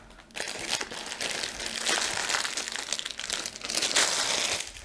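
A diamond painting canvas with a plastic film over its double-sided adhesive, crinkling and rustling as it is handled and unrolled. The film is badly creased.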